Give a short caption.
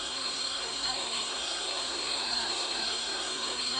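ALIGN 500 DFC electric RC helicopter hovering, a steady whine of its motor, gears and spinning rotor made of several held tones.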